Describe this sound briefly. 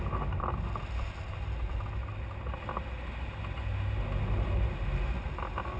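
Airflow rushing over the microphone of a camera mounted on a hang glider in flight.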